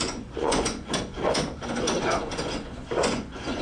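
Drive mechanism of a homemade motor-driven rotating-arm rig clicking and clattering in a steady rhythm, about two clicks a second, as it slowly turns a weighted arm around a vertical shaft at about 30 RPM on an under-6-volt drive.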